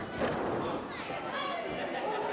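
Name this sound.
wrestling ring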